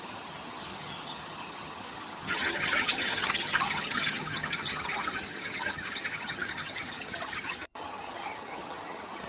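Water trickling and bubbling, starting about two and a half seconds in and stopping abruptly about five seconds later. Before and after it there is only faint steady background.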